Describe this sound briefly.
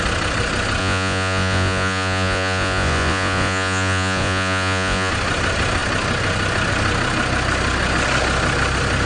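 Toyota Land Cruiser HDJ80's straight-six diesel engine idling.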